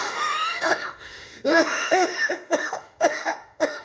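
A man's coughing fit: one long, rasping cough, then a run of short coughs in quick succession.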